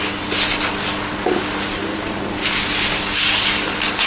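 Loose sheets of paper rustling and sliding as a stack of drawings is leafed through by hand: several short swishes, the longest and loudest near the end, with a small tap about one and a half seconds in.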